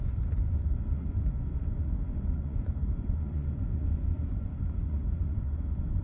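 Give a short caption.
Steady low road rumble of a car driving, heard from inside its cabin.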